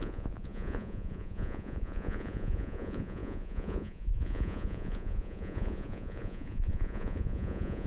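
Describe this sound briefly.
Downhill mountain bike riding fast over a dirt forest trail: tyres rolling on dirt with a steady low rumble, broken by many short knocks and rattles as the bike hits bumps.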